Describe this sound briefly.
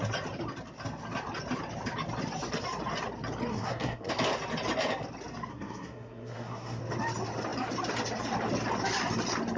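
Komatsu PC75 mini excavator's diesel engine running as the machine works and travels on its steel crawler tracks, with irregular metal clanks and rattles.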